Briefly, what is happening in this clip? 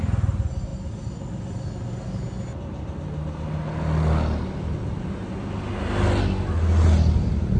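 Street traffic: motorcycles and scooters passing close by over a steady engine rumble, several swelling and fading as they go past.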